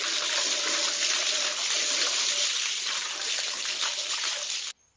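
Water from a hose spraying and splattering onto a skinned catfish, a steady hiss of water that cuts off suddenly near the end.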